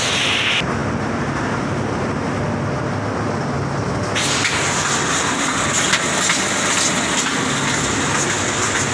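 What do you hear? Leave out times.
Plastic film washing line machinery running: a loud, steady mechanical din with a low motor hum.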